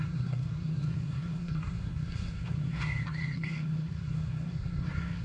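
Heavy diesel truck engine idling steadily, a constant low drone with a fast even pulse.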